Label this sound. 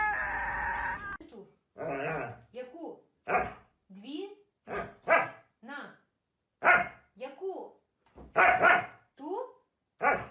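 husky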